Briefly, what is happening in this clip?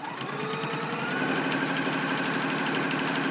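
Pfaff Quilt Ambition 2.0 sewing machine stitching a seam: a few light clicks.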